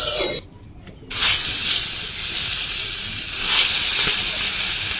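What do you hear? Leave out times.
Pieces of fish sizzling as they fry in hot oil in a metal kadai, with a metal spatula stirring and scraping in the pan.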